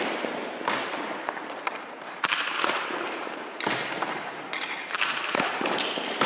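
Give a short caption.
Hockey pucks shot one after another with a stick.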